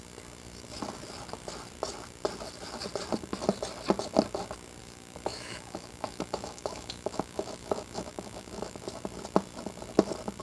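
A utensil stirring cake batter with cocoa powder and a little milk in a bowl, making irregular light taps and scrapes against the bowl.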